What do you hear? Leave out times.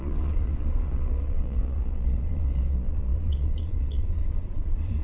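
Car engine running with road rumble, heard from inside the cabin as the car rolls slowly along a street.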